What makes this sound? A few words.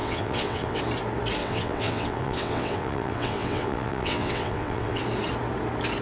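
spray bottle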